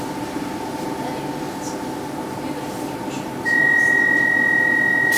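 Stockholm C14 metro train standing at a station, heard from inside the carriage, its electrical and ventilation equipment humming steadily. About two-thirds of the way in a steady high warning tone begins, and just before the end a loud hiss of air sets in as the doors start to close.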